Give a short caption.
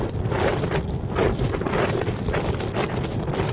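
Strong wind of about 10 m/s buffeting the microphone in uneven gusts, a rough rumbling rush.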